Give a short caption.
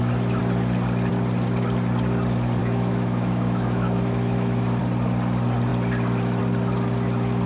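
Reef aquarium's water circulation: a steady low hum, as from the tank's pump, under continuous trickling and splashing of water.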